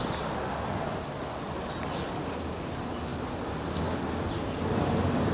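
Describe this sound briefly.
Outdoor ambient background noise.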